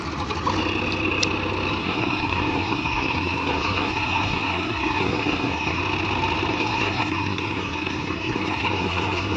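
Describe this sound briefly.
JCB 3DX backhoe loader's diesel engine running steadily under load, with a steady high whine.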